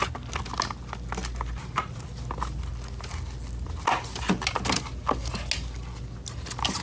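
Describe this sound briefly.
Handling noise of a plastic external ink tank and its holder in gloved hands: scattered clicks, taps and rustling.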